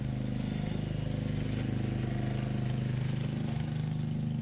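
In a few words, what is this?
aerator engine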